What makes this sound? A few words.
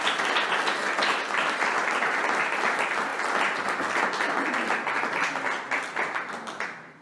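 applause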